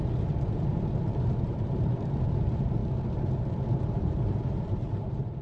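Car driving on a wet road, heard from inside the cabin: a steady rumble of engine and tyres with a hiss from the wet road, tapering off near the end.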